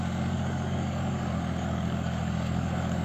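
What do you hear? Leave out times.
Farm tractor's diesel engine running steadily under load while it drags a rotary tiller through a flooded, muddy paddy field.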